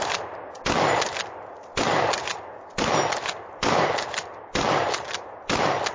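12-gauge Mossberg Maverick 88 pump-action shotgun fired in a steady string of about seven shots, roughly one a second. The pump is worked between shots, and each blast echoes briefly.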